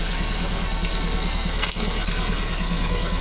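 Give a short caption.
A vehicle engine idling with a steady low hum.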